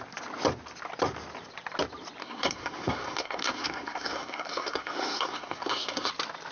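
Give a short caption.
A metal hand tool knocking on a wooden log post.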